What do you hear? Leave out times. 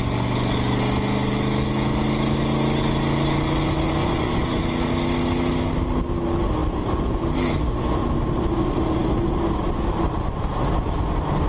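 1995 Ford F150's 302 V8 running through its exhaust cutout system while the truck drives.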